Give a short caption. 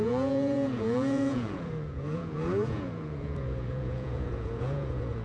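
Two-stroke 850 E-TEC engine of a Lynx Boondocker snowmobile running hard as the sled is ridden through deep snow. Its pitch rises and falls over and over as the throttle is worked.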